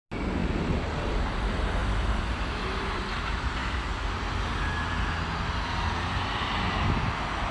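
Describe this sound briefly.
Road traffic.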